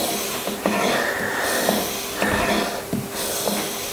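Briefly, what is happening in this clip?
Plane blade in a roller honing guide being stroked back and forth on 9-micron abrasive film on glass, wetted with honing oil.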